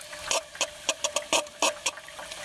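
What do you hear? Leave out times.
Water spraying from a livestock float valve into a partly filled plastic bucket.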